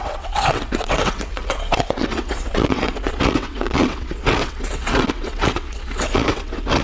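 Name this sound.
ice chewing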